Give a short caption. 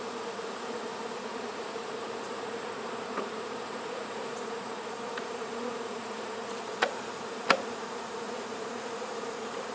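Honeybees buzzing steadily in a swarm around an open hive.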